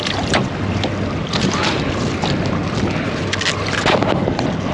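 Wind and water noise around a small boat, with scattered light clicks and knocks as fishing tackle is handled over the side. The loudest is a sharp knock about four seconds in.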